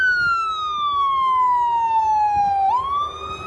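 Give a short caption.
Salem Fire Engine 7's siren sounding a wail.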